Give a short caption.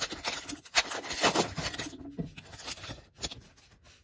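Foil Pokémon booster pack wrapper crinkling and being torn open.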